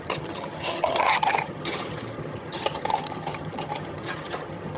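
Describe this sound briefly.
Scattered light clicks and scrapes of metal tongs against a stainless steel tray of French fries.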